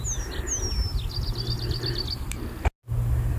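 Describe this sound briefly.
A small songbird sings faintly: a run of quick, high, falling notes ending in a fast trill.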